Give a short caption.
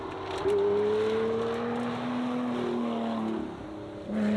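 Lotus Exige Sport 350's supercharged V6 engine at full throttle on several fast passes, its pitch climbing through the gears and falling away each time the car lifts off or shifts.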